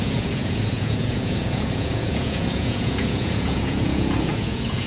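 Steady outdoor background noise with a low rumble, with no distinct events standing out.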